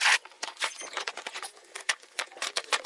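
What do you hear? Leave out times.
Cardboard box being torn open by its pull strip: a run of short cardboard rips, crackles and clicks.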